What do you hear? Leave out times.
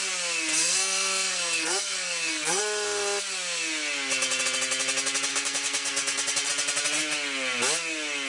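Kawasaki Ninja RR two-stroke single-cylinder engine on a reamed PWK 30 carburettor with open filter, being revved in quick throttle blips, the revs rising and dropping back each time.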